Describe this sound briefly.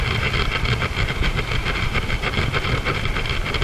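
Outdoor ambience by a pond: a low, uneven wind rumble on the microphone under a steady high-pitched drone that fades and returns.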